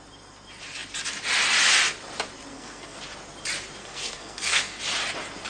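Rustling and shuffling as a person gets up and walks across a room: a longer scraping rustle about one and a half seconds in, a sharp click just after, then a few shorter shuffles.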